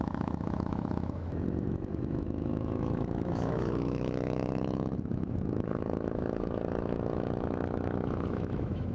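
Yamaha FJR1300 sport-touring motorcycle's inline-four engine running under way with wind rush, heard from the rider's seat; its pitch rises, dips briefly about five seconds in, then rises again.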